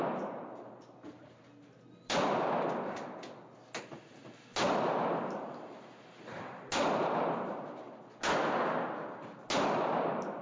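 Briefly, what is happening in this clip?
Revolver fired one shot at a time inside an indoor shooting range.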